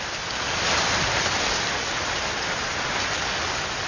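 Steady, even background hiss with no distinct events, swelling slightly about a second in.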